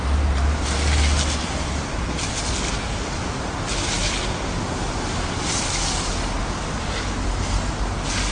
lisbon, av. da liberdade - workers cleaning street
workers cleaning street and walkways with water at night.
Lisbon, Portugal